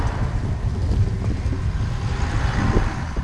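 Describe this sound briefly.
SA109 railbus sounding a long horn blast as it approaches.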